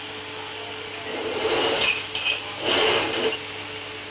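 A spoon scraping and stirring coarse garlic-chilli paste in a nonstick wok, for about two seconds from just over a second in, with a few light knocks of the spoon against the pan.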